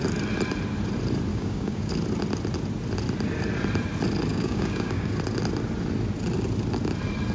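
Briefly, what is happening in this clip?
A domestic cat purring, a faint, low, steady rumble.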